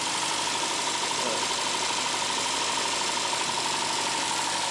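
Austin 1300's BMC A-series four-cylinder engine idling steadily, warmed up, with a steady high whine running through it. Its new dynamo is charging at about 13.7 volts, a good charging voltage.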